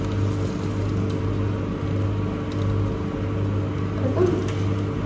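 A steady low electrical hum, like a kitchen appliance motor running, under an even hiss from the lit gas burner heating water in the pan, with a few faint light ticks.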